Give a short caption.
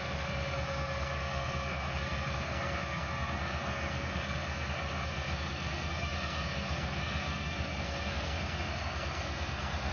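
Diesel tractor engines running steadily under heavy load, hauling a trolley piled high with sugarcane. The painted lead tractor puffs black exhaust smoke.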